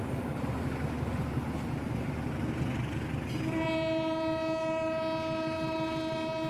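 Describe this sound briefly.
Standing diesel passenger train, its engines running in a steady hum.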